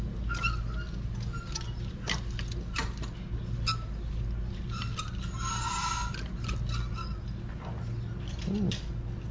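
Wooden clothes hangers with metal hooks being pushed along a chrome clothing rack rail, clicking and clinking irregularly as shirts are flicked through, over a steady low hum.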